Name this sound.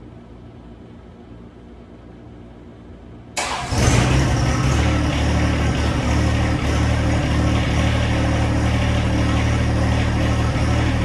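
tractor engine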